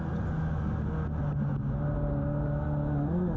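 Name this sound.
race car engine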